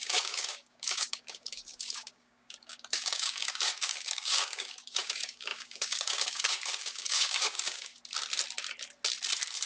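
Foil wrappers of Panini Select trading-card packs crinkling and tearing as the packs are ripped open by hand. The sound comes in repeated bursts, with a brief lull about two seconds in.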